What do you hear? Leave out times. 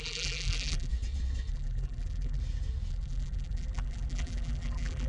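1972 Chevrolet Monte Carlo V8 starting.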